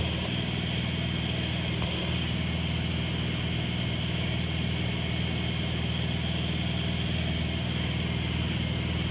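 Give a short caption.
Light aircraft's engine and propeller running as a steady, unchanging drone, heard from inside the cabin in cruise.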